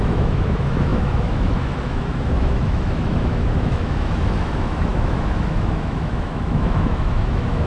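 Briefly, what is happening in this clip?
Wind buffeting the microphone of a camera on a moving bicycle: a steady, loud rumbling rush with traffic noise mixed in.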